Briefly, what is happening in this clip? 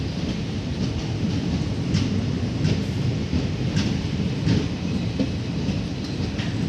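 Sleeper coaches of the Chennai Egmore–Kollam Mail rolling slowly along the platform.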